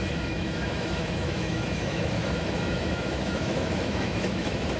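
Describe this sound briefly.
Covered hopper cars of a freight grain train rolling past with steady wheel rumble and clickety-clack on the rails.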